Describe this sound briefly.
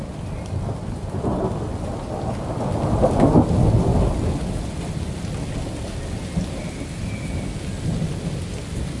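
A thunderstorm.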